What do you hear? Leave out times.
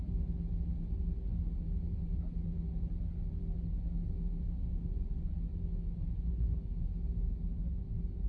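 Steady cabin rumble of an Airbus A320 taxiing, its engines at low power, with a constant low hum throughout.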